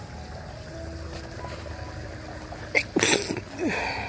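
A husky's muzzle splashing and snorting in pool water in one short burst about three seconds in, as it snaps at a beetle floating on the surface, over a faint steady background.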